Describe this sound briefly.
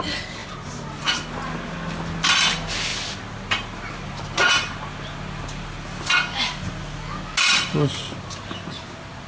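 Loaded barbell clanking through repeated power cleans: short, sharp metallic clanks as the bar and plates rattle and the bar lands, about six in all.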